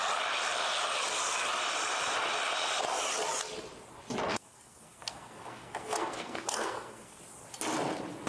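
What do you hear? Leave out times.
Cordless drill boring holes through a sheet-steel patch panel and car roof in three long runs. Between the runs come short knocks and clatter as clecos and clamps are fitted.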